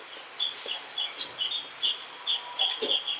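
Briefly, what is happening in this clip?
Close-miked eating sounds: chewing of a soft donut with many small mouth clicks, and the crinkle of disposable plastic gloves as the donut is pulled apart.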